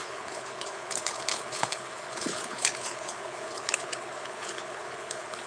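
Soft crinkling and scattered light clicks from a small foil packet of candy-kit powder being handled over a plastic tray.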